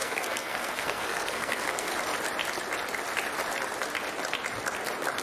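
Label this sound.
applause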